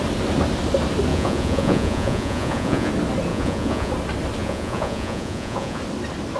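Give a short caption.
Steady low rumble and clatter of a running escalator with store background noise, slowly fading after stepping off onto the floor.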